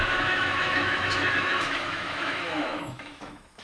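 Victor engine lathe spindle running while the tool takes a light facing cut on an aluminum part, a steady machine noise that dies away about three seconds in as the spindle is stopped and coasts down.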